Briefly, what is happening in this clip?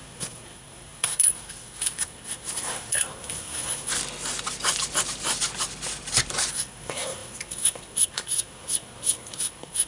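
Small irregular clicks and rubbing as hands work a steel collet-chuck spindle back and forth in its bearing housing to check for end float.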